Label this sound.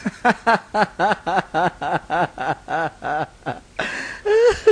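laughter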